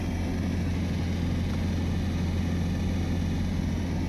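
Swapped-in VW TDI diesel engine idling steadily, heard from inside the cab.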